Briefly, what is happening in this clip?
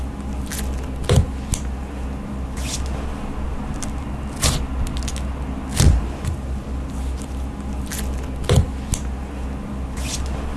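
Glossy slime being squeezed, folded and stretched by hand.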